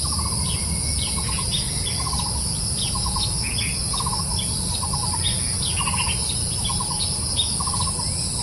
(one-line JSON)
{"title": "中路坑, 桃米里, 埔里鎮 - Bird and insects", "date": "2016-05-06 07:37:00", "description": "Sound of insects, Bird sounds, in the morning, Crowing sounds\nZoom H2n MS+XY", "latitude": "23.95", "longitude": "120.92", "altitude": "585", "timezone": "Asia/Taipei"}